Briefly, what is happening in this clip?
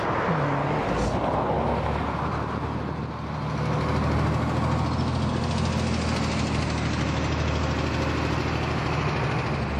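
Road traffic passing on a multi-lane street: cars and trucks going by in a steady noise.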